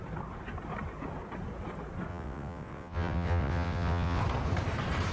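Ice hockey play in an arena: skates scraping on the ice with faint clicks of sticks and puck over a steady low rumble. The sound breaks off sharply a little after two and a half seconds in and comes back louder and deeper.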